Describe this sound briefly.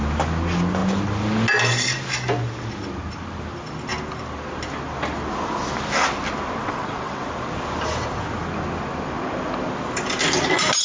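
Sharp metallic clanks and clinks from a hand-lever bench shear cutting small pieces of steel plate, with the steel pieces being handled.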